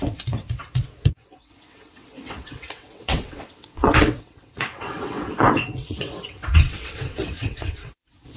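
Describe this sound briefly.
Wooden rolling pin working a sheet of dough on a countertop.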